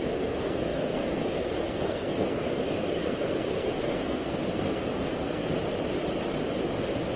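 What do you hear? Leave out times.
Steady rush of white water tumbling over boulders in a small rocky stream cascade, close by.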